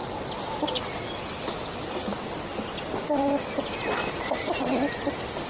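Domestic chickens clucking softly, a few short clucks in the middle and a quick run of them a little later, with faint high chirps in the background.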